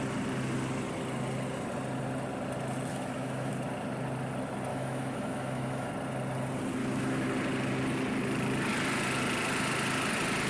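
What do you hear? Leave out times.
A 1989 Murray rear-engine riding mower running steadily while bagging leaves, its engine note pulsing evenly.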